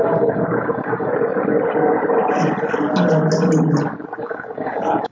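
Muffled voices and room noise from the lab demonstration recording, with a few light clicks. The sound cuts off suddenly near the end.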